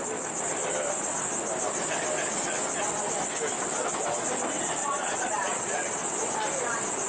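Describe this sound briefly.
Steady, high-pitched chorus of insects, unbroken throughout, with faint voices of people talking in the background.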